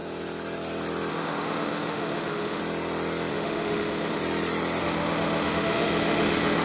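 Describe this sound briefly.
Small engine of a motorised crop sprayer running steadily as it sprays a pigeon pea crop, growing gradually louder.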